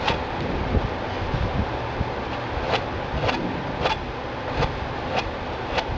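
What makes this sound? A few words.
hand filing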